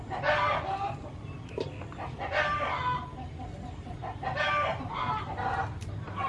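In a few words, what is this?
chicken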